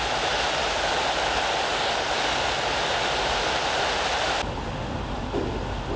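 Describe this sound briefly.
Steady noise of the fire in a steamship's boiler furnace, with a faint held whine.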